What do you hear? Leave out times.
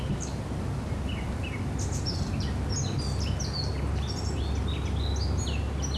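Small songbirds chirping and twittering in quick short calls throughout, over a low steady engine drone from a passing boat.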